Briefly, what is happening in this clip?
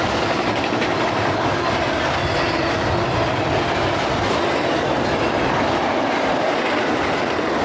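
A BNSF double-stack intermodal freight train passing.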